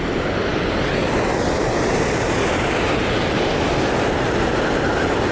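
Steady rush of river water pouring over a low concrete dam, with wind buffeting the microphone.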